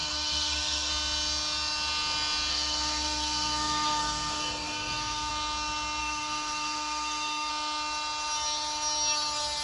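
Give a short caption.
Small cordless handheld rotary tool running steadily with a high electric whine.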